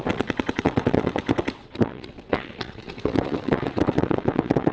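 Paintball markers firing in rapid strings of shots, many a second, with a short lull about two seconds in before the firing picks up again.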